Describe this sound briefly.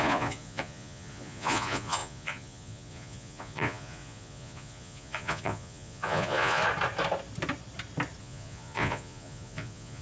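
Dishes, cups and utensils clinking and clattering in a kitchen sink as they are washed by hand, in irregular knocks and clinks. Short spells of running tap water come in between.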